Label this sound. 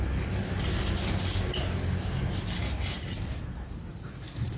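rustling plants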